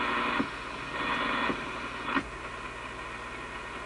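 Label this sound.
radio static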